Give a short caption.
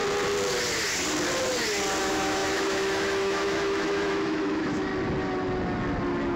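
Several racing sport motorcycles running at high revs on a race track. Their engine notes step up and drop with gear changes and fall away as they pass, one after another.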